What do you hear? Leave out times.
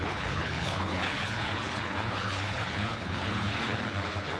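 Several MX2 motocross bikes racing on a sand track, their engines revving up and down as the riders climb and jump the hills, overlapping without a break.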